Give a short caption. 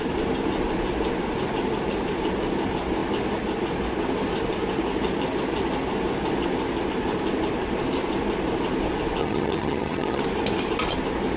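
Steady mechanical hum of a small motor running.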